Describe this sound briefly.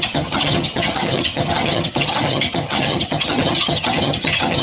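Old 26 HP single-cylinder horizontal 'desi' black engine with a large flywheel running and driving a belt-driven chakki flour mill: a loud, dense clatter of sharp mechanical knocks over a steady noise.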